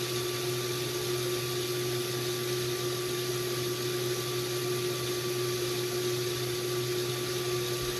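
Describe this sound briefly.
KitchenAid Multicooker stir tower's motor running steadily, turning the stirring paddle through food in the pot: an even hum with a high hiss that never changes.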